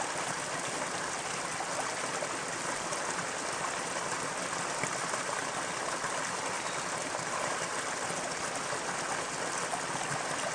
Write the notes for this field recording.
a snappy stream flowing towards the lake at the Buki nature reserve (roland r-07)